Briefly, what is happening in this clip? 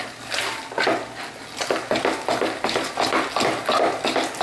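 A metal spoon stirring and beating a thick, wet batter of flour, milk and cooked pumpkin in a plastic bowl, working in milk just added to loosen a stiff dough.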